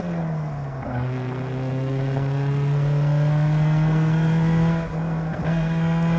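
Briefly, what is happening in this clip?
Lotus Elise's Toyota four-cylinder engine accelerating, its pitch rising.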